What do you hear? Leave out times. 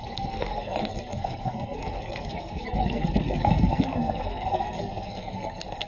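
Muffled underwater water noise.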